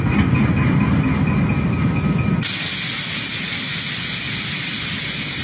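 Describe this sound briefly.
Two GE U20C diesel-electric locomotives working hard to start a loaded freight train on wet rail, their engines running under load while the wheels struggle for grip.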